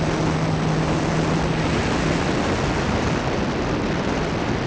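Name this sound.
RC airplane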